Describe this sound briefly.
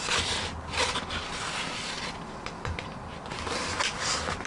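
Handling noise from a foam RC model jet being turned over in the hands and set down.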